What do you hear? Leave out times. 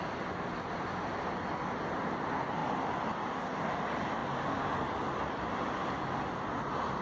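Street traffic noise.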